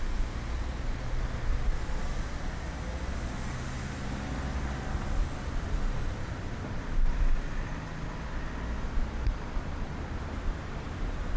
Soundscapes > Urban
STeDe traffic 11.08 am
Recorded with zoom H1 essential
FieldRecording, Traffic, Padova